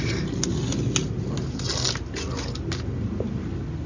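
Blue masking tape being peeled off a leather sneaker, a few short crackling rips, most in the first half.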